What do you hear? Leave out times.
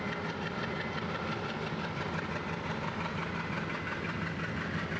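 Indian Railways ALCo diesel locomotive chugging as it approaches and runs past at close range.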